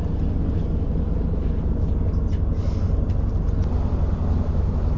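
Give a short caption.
Fishing boat's engine running steadily, a low rumble with a steady hum.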